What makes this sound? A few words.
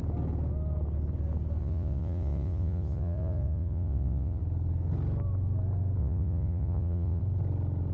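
motorcycle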